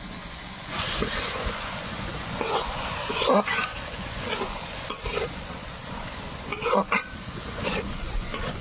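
Chopped onion leaves sizzling in a metal wok while a flat metal spatula stirs them, scraping and knocking against the pan at irregular moments. The sizzle grows louder about a second in.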